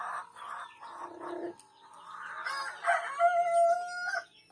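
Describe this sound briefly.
Heritage-breed free-range chickens in their pen: a rooster crowing and hens clucking and squawking.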